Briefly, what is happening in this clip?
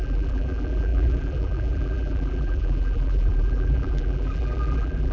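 Inside the cabin of a 2024 Lada Niva Bronto driving on an unpaved track.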